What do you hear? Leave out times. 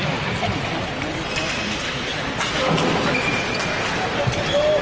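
Sharp, irregular strikes of badminton rackets on shuttlecocks from play on a neighbouring court, with occasional short squeaks, under low courtside voices.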